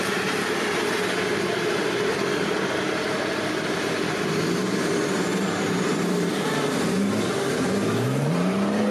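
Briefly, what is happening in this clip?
Off-road race buggy engines revving hard on a muddy climb.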